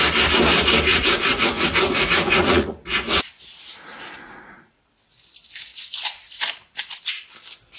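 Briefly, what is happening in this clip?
A stiff hand brush scrubbing rust off steel pruning shears.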